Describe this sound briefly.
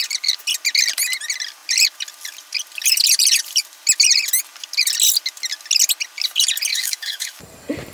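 Rapid, high-pitched, squeaky chatter with no low end, like voices sped up into a chipmunk-style fast-forward effect.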